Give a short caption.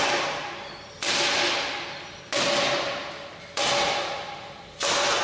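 Forearm strikes on a 'Kamerton Shilova' tuning-fork makiwara, a forearm-conditioning drill.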